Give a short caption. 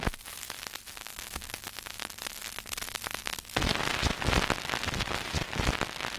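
Crackling, static-like hiss dotted with many irregular clicks.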